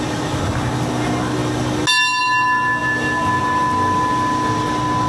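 Passenger train coaches rolling slowly past the platform as the train pulls into the station. About one and a half seconds in, a steady high metallic ringing, either squeal or bell-like, starts suddenly and holds for several seconds.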